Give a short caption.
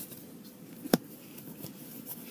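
Trading cards being flipped through and slid off a hand-held stack: light irregular clicks and scrapes of card edges against each other, over a faint steady hum.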